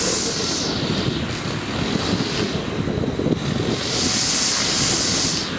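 Outdoor background rumble with wind buffeting the microphone, and a high hiss that swells and fades twice.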